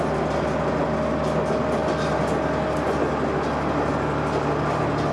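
KiHa 100 series diesel railcar under way, heard from inside the cabin: a steady engine drone with running noise from the wheels and rails.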